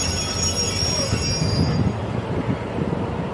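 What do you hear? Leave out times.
Passenger train carriage rolling slowly out of the station, with a steady low rumble and a few sharp clicks as the wheels pass over rail joints.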